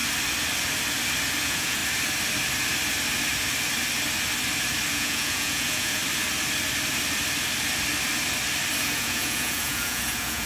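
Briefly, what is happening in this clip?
Large log band saw running, its vertical blade cutting lengthwise through a big log on the carriage: a steady, even noise with a faint whine.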